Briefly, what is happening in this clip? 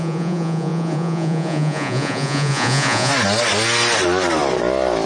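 Dirt bike engine running at a steady pitch.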